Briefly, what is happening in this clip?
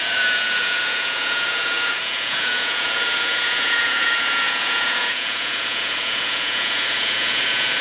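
Belt grinder running with a steady whine as a steel horseshoe is ground against its sanding belt.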